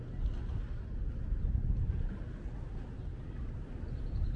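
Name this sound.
wind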